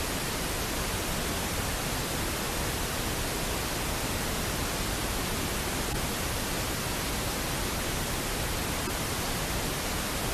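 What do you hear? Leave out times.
Steady, unchanging hiss of noise like radio static, spread evenly from low rumble to high hiss with no events or changes: the sound track of a 'morphic field' audio video.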